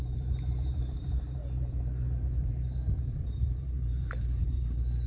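Steady low hum of an engine running at a constant speed, with a faint, thin, steady insect whine above it and one short falling chirp about four seconds in.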